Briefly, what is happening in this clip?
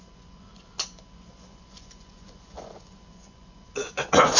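Trading cards being handled and flipped through on a table.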